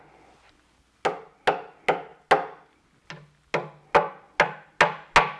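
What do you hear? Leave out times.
A mallet tapping small wooden blocks into the corners of a wooden table frame.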